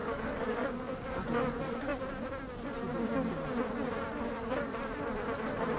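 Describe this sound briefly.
Steady buzzing of a swarm of flying insects, many wings humming together at a low pitch, swelling and fading slightly in loudness.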